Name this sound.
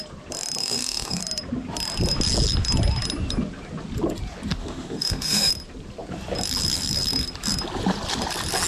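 fishing reel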